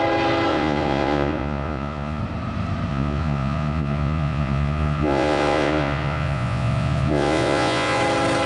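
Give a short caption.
CSX freight train's diesel locomotive blowing its multi-chime air horn as a grade-crossing warning while it approaches.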